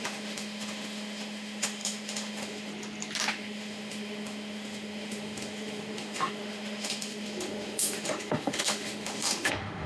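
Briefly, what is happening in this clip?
Irregular light metallic clicks and clinks of a spanner and bolt hardware as earth wires are fastened on an engine, over a faint steady hum.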